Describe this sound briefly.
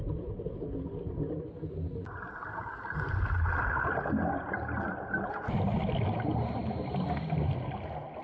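Scuba divers breathing through their regulators, heard underwater through a camera's waterproof housing.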